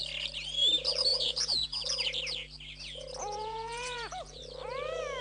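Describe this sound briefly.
Birds chirping.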